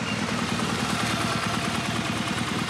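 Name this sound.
motorcycle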